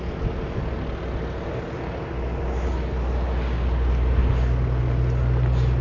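Awning fabric and its bead being fed along the awning rail, giving a few short swishing scrapes, over a steady low hum that grows louder partway through and cuts off just before the end.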